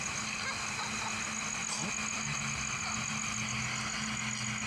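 A steady low engine hum, like a vehicle idling, with a rapid, even high-pitched pulsing above it.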